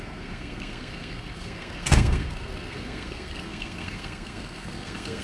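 Street ambience with a steady low rumble, broken by one loud, short thump a little over one and a half seconds in.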